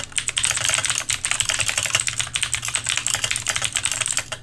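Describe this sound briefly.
Fast typing on a Razer BlackWidow X Ultimate mechanical keyboard with Razer Green clicky switches.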